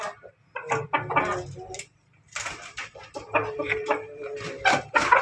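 Ayam ketawa (laughing chicken) rooster crowing in two bouts. The second bout holds one long note, then breaks into short choppy syllables.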